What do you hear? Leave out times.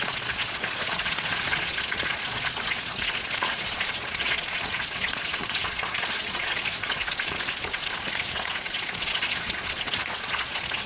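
Chicken pieces frying in hot oil in a wok: a steady, dense sizzle and crackle of bubbling oil. The skin is browned golden and crisp on both sides.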